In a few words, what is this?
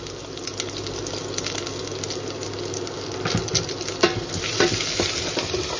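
frying onion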